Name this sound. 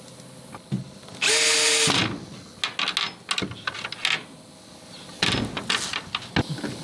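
cordless drill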